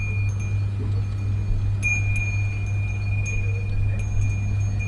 boxberg, transnaturale, installation, klangplateau - boxberg, bärwalder see, bell installation